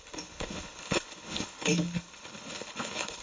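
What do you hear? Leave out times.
Axe chopping into a log: four sharp blows at uneven spacing, each with a short ringing tone.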